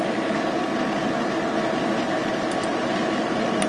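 Steady background hiss and hum of a room with a running computer, broken by two or three faint, sharp mouse clicks as menu items are picked.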